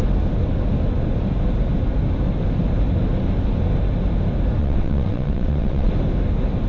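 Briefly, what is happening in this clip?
Cabin noise of a BMW 118d diesel cruising at 200 km/h: a steady rumble of road, wind and engine.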